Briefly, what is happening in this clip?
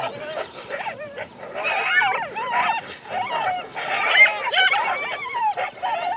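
Ethiopian wolves and honey badgers calling during a fight.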